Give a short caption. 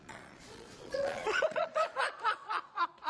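Table tennis ball clicking off paddles and table in a rally.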